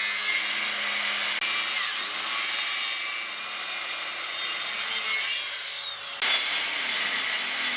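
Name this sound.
circular saw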